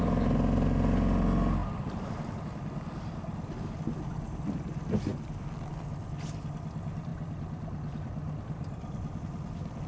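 Boat motor running steadily while the boat is manoeuvred toward a dock; about one and a half seconds in it drops away sharply, leaving only a faint low hum with a few light knocks.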